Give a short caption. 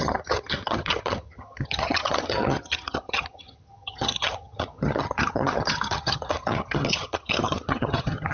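Close-miked mouth sounds of a person eating a rice meal by hand: continual wet chewing and crunching, with many small irregular clicks.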